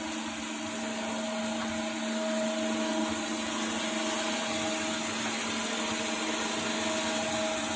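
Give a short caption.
Surface grinder running, its wheel skimming the worn face of an aluminium hydraulic gear pump housing under a flood of coolant: a steady grinding hiss over a motor hum with several steady tones.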